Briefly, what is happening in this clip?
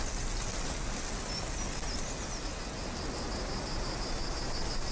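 Outdoor nature ambience of birdsong and insects over a steady hiss.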